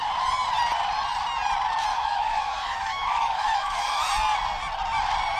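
A large flock of common cranes (Grus grus) calling together: a dense, continuous chorus of many overlapping trumpeting calls.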